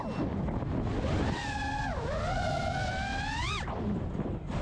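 FPV racing quadcopter's motors and propellers whining, the pitch rising and falling with throttle changes, over heavy wind rush on the onboard microphone. The whine drops out about a second in, climbs back to a sharp high peak just before four seconds, cuts out briefly and resumes near the end.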